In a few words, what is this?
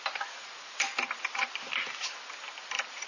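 tool handling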